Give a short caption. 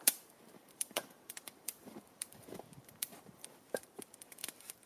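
Small campfire of kindling and split wood crackling, with frequent sharp pops at irregular intervals.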